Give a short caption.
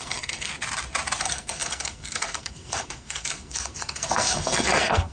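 Scissors snipping through a paper pattern.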